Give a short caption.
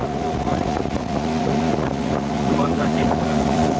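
Outboard motor of a small aluminium boat running steadily under way, with wind buffeting the microphone and a few brief knocks.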